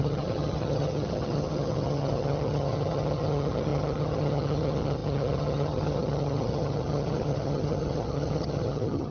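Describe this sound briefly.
Harley-Davidson Breakout's V-twin idling through black aftermarket slip-on mufflers: a steady, lumpy low rumble at about 900 rpm.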